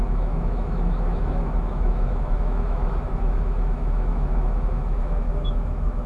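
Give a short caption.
Steady low rumble and hum inside a standing tram's driver's cab, with another tram passing on the adjacent track.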